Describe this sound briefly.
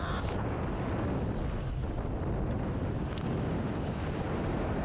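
Loud, steady wind noise on the microphone mixed with rushing water and spray from a Nacra 20 beach catamaran's hulls sailing fast in strong breeze.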